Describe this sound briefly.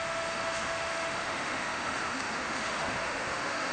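Dyson Light Ball upright vacuum cleaner running and being pushed over a rug: a steady whine over a rush of air.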